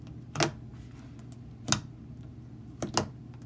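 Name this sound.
slime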